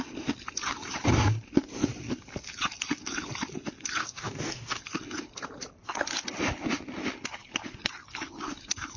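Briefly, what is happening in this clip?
Dry, flaky freezer frost being bitten and chewed close to the microphone: dense, crisp crunching and crackling.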